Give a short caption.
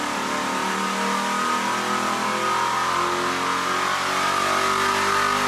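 V8 race engine on an engine dyno, running steadily at part throttle.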